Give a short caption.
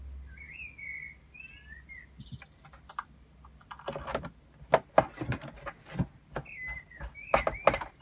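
A screwdriver working screws into a droid's foot drive housing.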